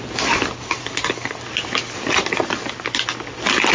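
Light scattered clicks and taps of a rebuilt SU carburettor being handled and turned over, with plastic bag crinkling near the end.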